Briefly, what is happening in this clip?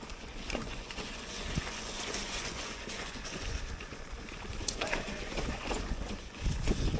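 Mountain bike riding down a trail of snow mixed with mud.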